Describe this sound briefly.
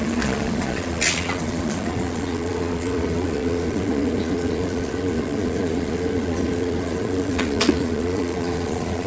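Aquarium equipment running: a steady hum from the filter or air pump, with water trickling and bubbling.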